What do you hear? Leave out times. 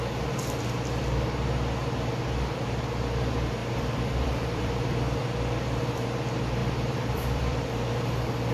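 Steady low machine hum filling the room, with a few faint rustles and crinkles of masking tape being peeled off a painted plastic helmet.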